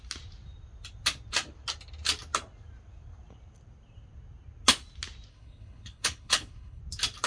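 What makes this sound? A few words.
suppressed rifle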